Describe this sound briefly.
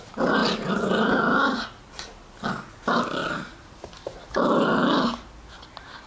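Yorkshire terrier growling in about five short bursts.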